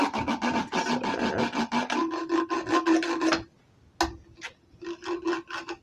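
Rapid, dense rasping scratches with a steady tone under them. They stop about three and a half seconds in, and a shorter run of them comes near the end.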